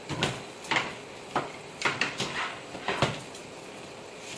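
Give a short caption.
Wooden drawer panels and strips being handled and set down on a worktable: scattered sharp knocks and clicks in short clusters, with quiet stretches between.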